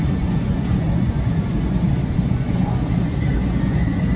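Café room noise: a steady low rumble with faint indistinct chatter, and a single sharp clink of a metal fork against a plate right at the start.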